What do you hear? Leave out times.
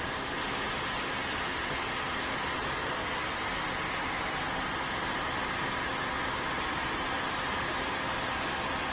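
Flex FX137A and Milwaukee 2853-20 cordless impact drivers hammering under load as they bore half-inch spade bits into wood: a dense, rapid impact rattle over the motor whine.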